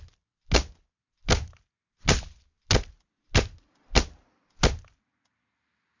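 Heavy, dull thuds of blows landing in steady succession, eight strikes about two-thirds of a second apart, then stopping a little past four and a half seconds in.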